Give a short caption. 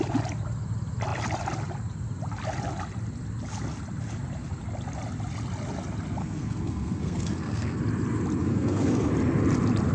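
Muddy water splashing and sloshing as a woven bamboo scoop basket is swept through shallow paddy water.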